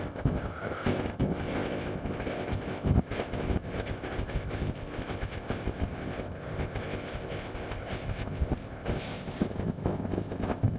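Wind buffeting the microphone: a loud, uneven rush of low rumbling noise.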